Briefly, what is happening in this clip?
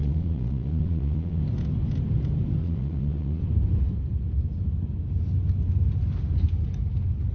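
Airliner cabin noise on landing: a steady low rumble of the engines and rushing air.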